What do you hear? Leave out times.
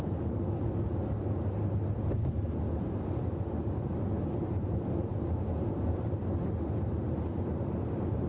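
Steady low drone of tyre and engine noise heard inside a car cabin cruising at highway speed.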